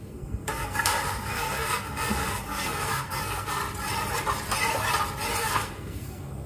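A metal spoon stirring coconut milk in an aluminium pot, scraping and swishing against the pot for about five seconds, starting about half a second in.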